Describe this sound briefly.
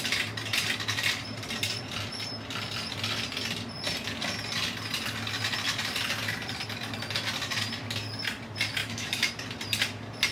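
Plastic marble run in motion: marbles rolling, clicking and clattering through plastic tubes, spirals and track pieces in a quick, uneven stream of small clicks, over the steady low hum of the chain lift's motor.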